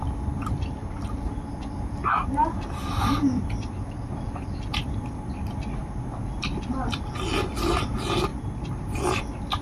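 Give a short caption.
Close-up eating sounds: wet mouth clicks and smacks of chewing rice and buffalo skin, with fingers working rice in a metal bowl.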